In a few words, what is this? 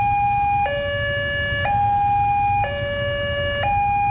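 level-crossing alarm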